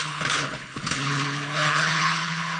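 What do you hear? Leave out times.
Škoda Fabia Rally2 rally car's turbocharged four-cylinder engine accelerating hard past at full throttle, its pitch rising.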